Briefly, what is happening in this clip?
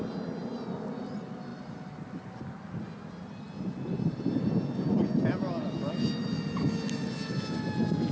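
Multiplex Funjet Ultra RC jet's electric motor and pusher propeller whining as the model flies passes, the pitch sliding down and up as it comes and goes. Surges of low rushing noise come and go through it.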